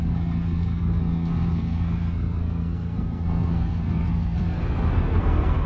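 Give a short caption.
Tractor diesel engine running at a steady speed, a constant low hum with a rumble beneath.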